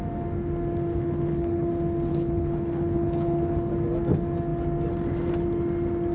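Airbus A319 cabin noise while taxiing after landing: a steady low rumble with a steady engine hum on top, and a single short click about four seconds in.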